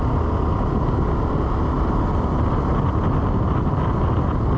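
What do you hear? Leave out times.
CFMoto CForce 600 ATV's single-cylinder engine and drivetrain running steadily under way on a gravel track, a deep rumble with a thin steady whine above it.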